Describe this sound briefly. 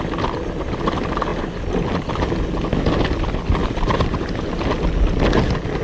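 Mountain bike riding down a rough downhill trail: tyre noise over the ground and rattling of the bike, with wind on the microphone, surging and easing without a break.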